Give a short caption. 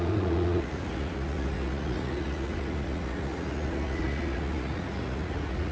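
Steady machinery hum of an automated plating line, with a few steady tones that shift in level and pitch several times.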